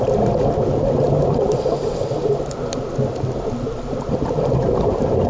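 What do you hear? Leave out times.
Scuba diver breathing through a regulator, heard underwater.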